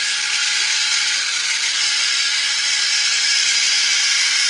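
X-Acto electric pencil sharpener running with a pencil in its cutter: a steady grinding noise over a faint, even motor hum. It sharpens very slowly.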